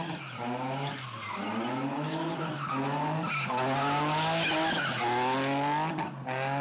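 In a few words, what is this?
car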